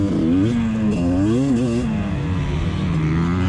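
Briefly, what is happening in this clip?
KTM motocross bike's engine, heard on board, revving up and dropping back again and again as the throttle is worked and gears are shifted around a dirt track.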